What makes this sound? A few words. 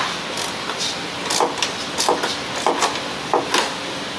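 ratchet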